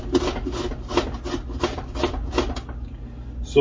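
Cucumber drawn quickly back and forth over a julienne slicer, a fast run of short cutting strokes, several a second, that stops nearly three seconds in.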